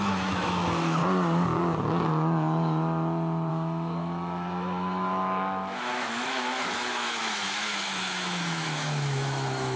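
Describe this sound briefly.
Lada 2105 rally car's engine revving hard, its pitch climbing and falling through gear changes and corners. The sound breaks off and restarts a few times.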